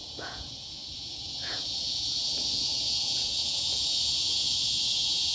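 Steady, high-pitched chorus of insects, growing louder about one and a half seconds in.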